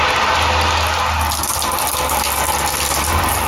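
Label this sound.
watering can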